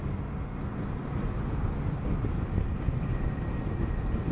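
Kawasaki Vulcan 900 Classic's 903cc V-twin running on its stock exhaust while the bike cruises, heard from the rider's seat. The steady low engine rumble is mixed with road and wind noise.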